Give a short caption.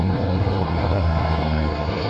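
V8 engines of American Cup stock cars circling a short oval at a slow pace, their pitch rising and falling as they pass.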